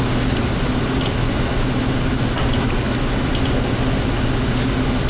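A handful of faint computer mouse clicks, some in quick pairs, as sketch profiles are selected one after another, over a low steady hum.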